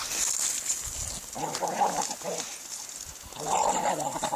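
Dogs growling while they play-fight, in two rough bouts of about a second each, the first one and a half seconds in and the second near the end.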